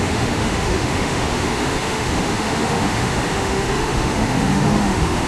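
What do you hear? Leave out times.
Sea surf washing onto the beach, a steady rushing noise of breaking waves.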